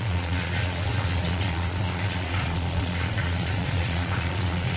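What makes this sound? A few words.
frying food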